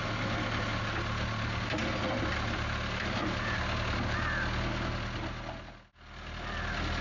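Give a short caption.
JCB 3CX backhoe loader's diesel engine running steadily while its front loader bucket pushes and scrapes soil along a dirt road.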